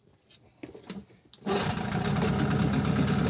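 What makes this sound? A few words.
outboard motor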